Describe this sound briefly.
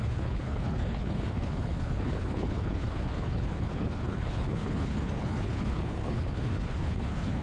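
Wind buffeting the microphone of a camera on a moving car, over a steady low rumble of the car and its tyres on the road.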